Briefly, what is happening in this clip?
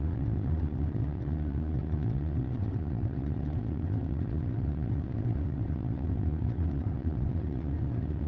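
Steady road and engine rumble inside a car's cabin while cruising on a freeway.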